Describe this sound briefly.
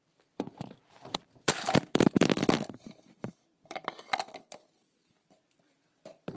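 A phone that is recording falls over.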